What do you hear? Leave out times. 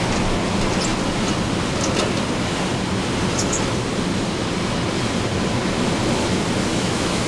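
Hurricane wind and rain making a steady, even rush of noise, with a few faint ticks.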